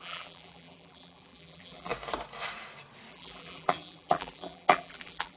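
Chef's knife cutting raw pork neck into cubes on a wooden cutting board: scattered knocks and scrapes of the blade on the board, with a few sharp taps in the second half.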